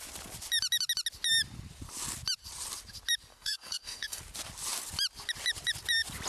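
Cavalier King Charles spaniels giving short, high-pitched yips in several quick bursts, each yip a brief rising-and-falling squeak, over soft crunching in snow.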